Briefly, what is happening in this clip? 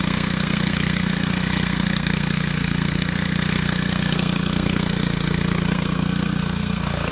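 String trimmer's small engine running under throttle.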